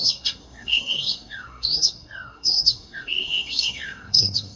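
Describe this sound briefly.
Oriental magpie-robin singing.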